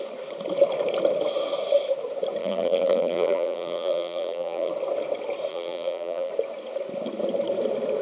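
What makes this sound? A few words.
scuba regulator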